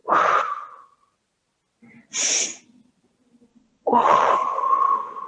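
A woman's breathing while she holds a yoga stretch: a short breath out, a quick sharp breath in, then a long breath out that fades away near the end.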